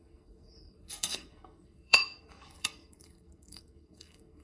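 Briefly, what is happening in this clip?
A metal spoon and a white serving bowl knocking together as they are handled.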